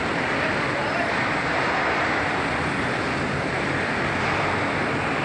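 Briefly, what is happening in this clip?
Steady loud machinery noise in a factory hall, an even rushing noise with no breaks, with voices underneath.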